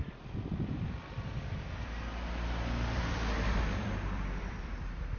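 A Volkswagen Golf passing close by in the oncoming lane. Its engine hum and tyre noise swell to their loudest about three seconds in, then fade. Gusts of wind on the microphone come at the start.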